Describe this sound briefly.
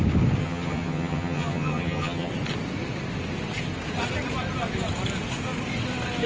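Wind buffeting the microphone as a low, steady rumble.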